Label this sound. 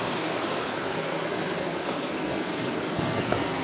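truck engine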